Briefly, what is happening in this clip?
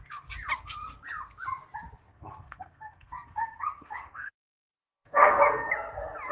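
Toy poodle puppies eating from a bowl.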